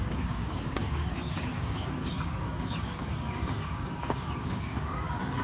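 Several birds chirping and calling in short repeated notes, with the crunch of footsteps on a dirt path and a steady low rumble beneath.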